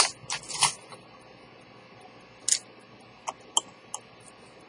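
Small, sharp clicks and taps from handling a pocket-watch movement and a watchmaker's tool at the bench: three in the first second, then a few more scattered through the middle.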